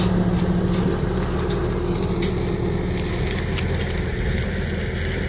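An engine running steadily at an even pitch, with a low hum.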